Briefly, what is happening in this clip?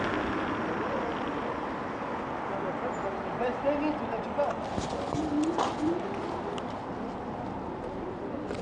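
Street noise heard from a moving e-bike, with a steady rush of wind and road noise.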